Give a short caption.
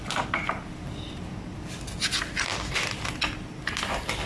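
Pages of a large glossy hardcover book being turned and pressed flat by hand.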